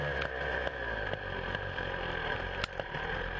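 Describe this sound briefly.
Beta 300RR two-stroke enduro motorcycle engine running hard under the rider's throttle, its pitch rising and falling again and again as it revs up and backs off.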